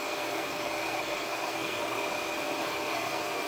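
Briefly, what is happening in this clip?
Kondia knee mill's spindle running at speed with a steady whine while drilling an eighth-inch hole in a steel part.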